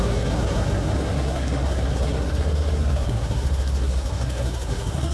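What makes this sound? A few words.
truck engine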